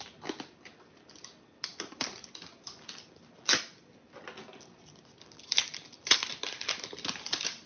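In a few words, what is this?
plastic wrapper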